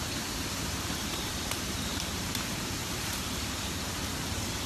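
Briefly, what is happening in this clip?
Steady hiss of light rain.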